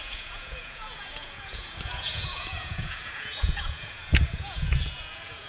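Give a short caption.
Basketball game play: a basketball bouncing on a modular plastic sport-court floor amid players and spectators talking and calling out.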